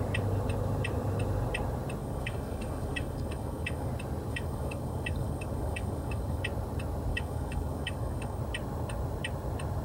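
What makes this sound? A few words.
turn signal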